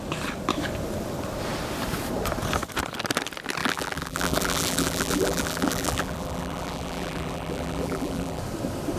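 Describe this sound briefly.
Hands kneading and crumbling damp fishing groundbait in a bait bowl: a rapid run of grainy crunching and rustling strokes.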